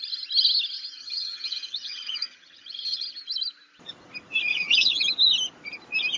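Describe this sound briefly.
Lesser whistling ducks calling: a dense run of high, whistled chirps from several birds, overlapping and repeated.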